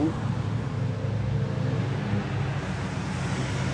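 Steady low rumble of city street traffic, without breaks or changes.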